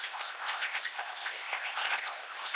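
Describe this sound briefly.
Mountain bike tyres rolling fast over a sandy, gritty dirt track: a steady crunching hiss dotted with many small irregular clicks and rattles from grit and the bike.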